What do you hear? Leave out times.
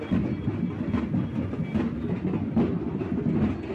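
Rapid, continuous beating on a large frame drum and a steel-shelled drum, a loud, dense clattering rhythm with no break.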